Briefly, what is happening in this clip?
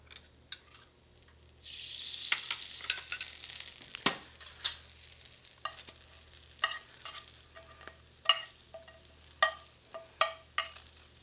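Bread croutons frying in hot clarified butter in a stainless steel skillet, sizzling.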